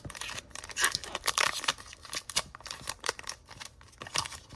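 Foil wrapper of a Pokémon trading card booster pack crinkling and tearing as it is ripped open by hand: an irregular run of sharp crackles and rips.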